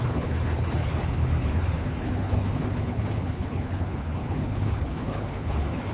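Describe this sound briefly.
City road traffic: a steady rumble of cars and double-decker buses.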